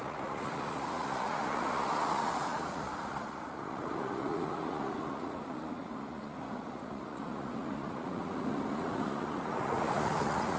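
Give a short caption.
Road traffic: a steady wash of cars on a city road, swelling now and then as single vehicles pass.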